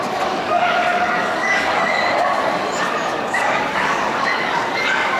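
Dogs yapping and whining, short high-pitched yips and drawn-out whines, over the steady murmur of a crowd in a large hall.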